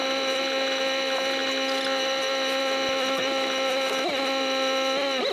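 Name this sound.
drone tone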